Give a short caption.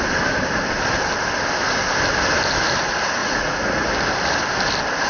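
Wind rushing over a helmet camera's microphone, mixed with the hiss of a kiteboard skimming across choppy water: a steady rushing noise with an uneven low rumble.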